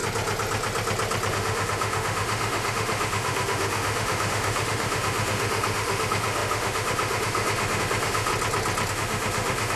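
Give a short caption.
Tour boat's engine running steadily at cruising speed, a constant low hum.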